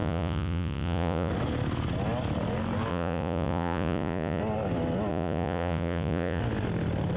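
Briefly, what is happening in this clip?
Enduro dirt bike engines revving hard as the bikes pass close by.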